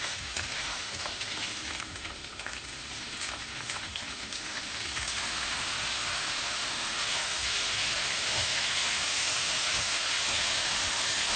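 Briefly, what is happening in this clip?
Pork stir-fry sizzling in a hot nonstick frying pan as it is stirred.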